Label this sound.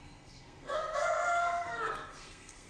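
rooster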